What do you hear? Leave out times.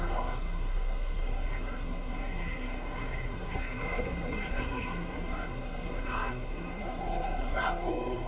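Busy city sidewalk: passers-by talking as they walk past, over a low steady hum.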